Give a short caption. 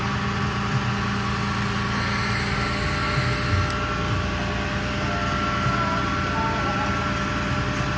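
Flatbed tow truck's engine running steadily at a low, even hum.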